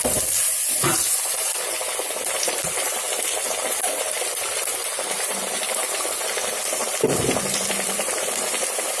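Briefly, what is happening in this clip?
Banana-flower vadai deep-frying in hot oil in an aluminium kadai: a steady, faint, high crackling sizzle, with three short knocks along the way.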